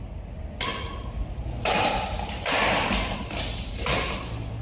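Badminton rackets striking a shuttlecock four times in a quick rally, each hit a sharp crack that rings on in the hall's echo.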